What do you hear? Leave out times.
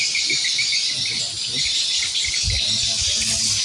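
Dense, steady chorus of insects with a high, rapidly pulsing buzz, with no break.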